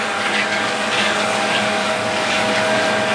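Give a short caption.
Combine harvester running steadily while harvesting corn, with a constant whine over the machine noise.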